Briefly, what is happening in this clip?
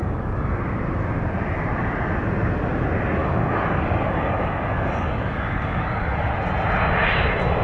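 Japan Airlines Boeing 767 on final approach, gear down, flying low overhead.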